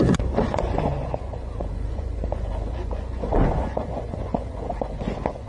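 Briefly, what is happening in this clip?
Cabin noise of a Chevrolet police patrol car.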